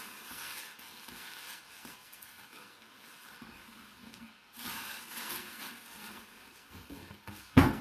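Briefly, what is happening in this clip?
Tissue paper and a cloth shoe bag rustling as they are handled.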